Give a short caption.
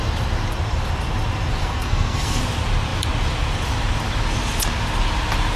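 Steady low rumble of idling semi trucks in a truck parking lot.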